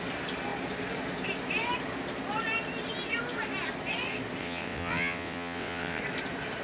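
Fish-tank air bubbler running: a steady bubbling, trickling water sound. A few short, rising high-pitched chirps sound over it, near the start, around one and a half and two and a half seconds in, and about four and a half seconds in.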